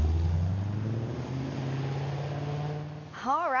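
Chevrolet Camaro's 6.2-litre V8 exhaust running under throttle, loudest at the start, then easing a little as its note climbs slowly in pitch. A woman's voice cuts in near the end.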